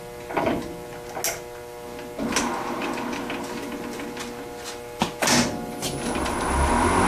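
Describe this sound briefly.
Lathe headstock gear-change levers being shifted by hand: a dozen or so clicks and clunks of the levers and gears over a faint steady hum.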